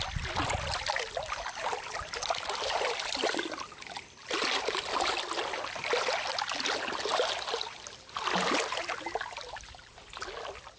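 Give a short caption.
Water splashing and trickling around a small boat moving along a river.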